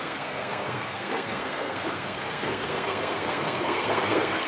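Model railway Class 43 HST power car running along the track: the steady running noise of its motor and wheels, growing louder as it passes close by, then cut off suddenly at the end.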